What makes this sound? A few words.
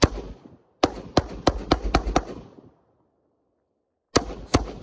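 rifle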